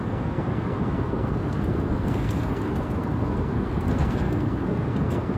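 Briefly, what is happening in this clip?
Steady road and engine noise inside a car's cabin while driving at highway speed.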